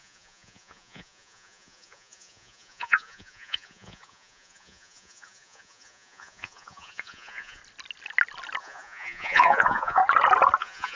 floatng a hydrophone, Rovinj
catching wave sounds on the rocks